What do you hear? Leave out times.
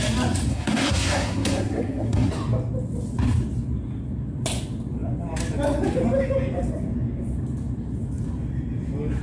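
Coins clinking and scattering on concrete steps.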